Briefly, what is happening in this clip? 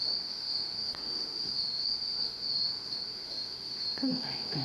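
Crickets chirring in one steady high trill, with faint voices now and then in the background.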